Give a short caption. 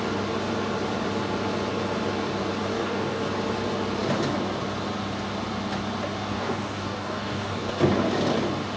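Metal lathe running with no cut, its headstock gearbox and spindle humming steadily as it is run up to spread oil round the cold gearbox.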